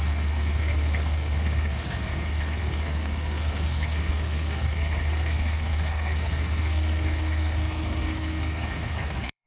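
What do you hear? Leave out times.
Night chorus of crickets: a faint, steady high-pitched chirring, with a low hum under it for much of the time.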